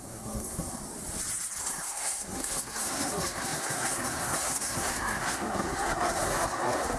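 Turbine engines of radio-controlled Sukhoi Su-27 Flanker scale model jets at takeoff power as the jets lift off the grass strip and climb away: loud, steady jet noise with a strong hiss.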